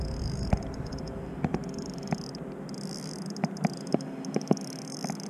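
Spinning reel being cranked to wind in a hooked fish: a faint steady whir with scattered, irregular light clicks and knocks.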